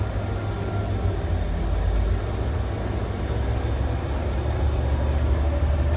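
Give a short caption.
Cabin sound of a 2006 Blue Bird Ultra LF CNG transit bus under way: its rear-mounted Cummins Westport B Gas Plus natural-gas engine and Allison transmission run with a deep, steady rumble that grows louder as the bus picks up speed.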